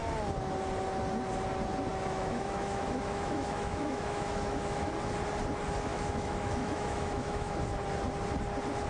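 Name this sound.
model aircraft motor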